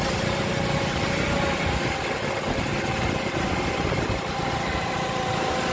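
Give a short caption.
Vehicle engine and road noise while driving, steady throughout.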